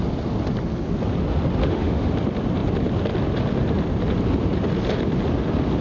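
Skateboard wheels rolling steadily over a concrete path, with wind buffeting the microphone.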